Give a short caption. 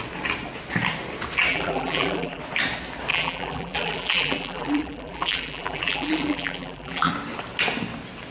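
Close-up chewing and lip-smacking of a person eating soft roti and curry.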